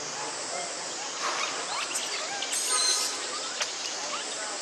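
Juvenile long-tailed macaques give short squeaks and one brief high squeal about three seconds in, over a steady insect hiss, with a single sharp click near four seconds.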